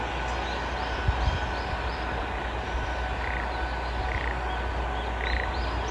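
Outdoor ambience over rice paddies: frogs calling in short, repeated rasping croaks from about three seconds in, with a few thin high chirps near the end. Under it runs a low rumble of wind on the microphone, with a brief gust about a second in.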